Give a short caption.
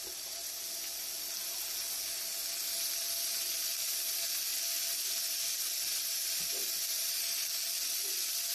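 Raw chicken pieces frying with onions in hot oil, sizzling steadily while a plastic spatula stirs them.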